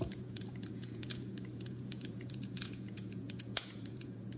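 Self-inflating Wack-a-Pack foil balloon packs crackling and ticking irregularly as they fill with gas, with one sharper snap a little before four seconds in.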